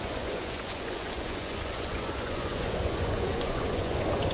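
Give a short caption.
Waterfall: a steady, even rush and patter of falling water splashing, like heavy rain.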